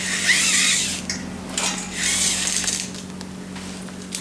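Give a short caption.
Hands working a bicycle's brake lever, shifter and cables on a flat handlebar.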